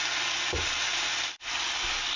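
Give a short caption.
Chicken breast, onion and mushrooms sizzling steadily as they are stir-fried and stirred with a spatula in a nonstick pan.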